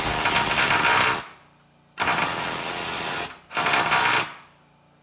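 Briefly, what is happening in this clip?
Pneumatic air hammer with a chisel bit hammering at a rusted fastener on a steel truck frame, in eight bursts of rapid blows.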